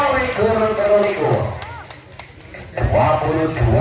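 A man's voice speaking, the match commentary, with a short lull about two seconds in that holds a few sharp clicks.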